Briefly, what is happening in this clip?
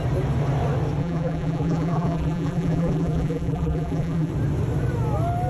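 A pack of dirt modified race cars' V8 engines droning as they circle the track behind a pace car, the pitch rising and falling as cars pass.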